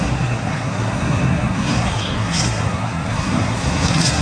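Engine of a homemade amphibious flood-rescue motorbike running steadily as it moves out on the water, a low hum under a steady hiss.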